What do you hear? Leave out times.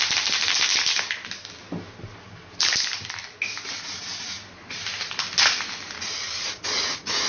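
Aerosol can of 2K clear coat spraying.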